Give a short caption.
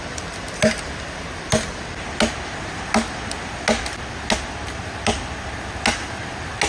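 Axe chopping into a teak stump.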